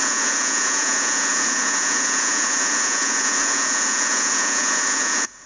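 Loud, steady blowing noise with a thin whine on top, from a caloric irrigator running during a left-ear cool caloric test, played back from a videonystagmography recording. It drops sharply near the end as the playback volume is turned down, leaving a faint hum.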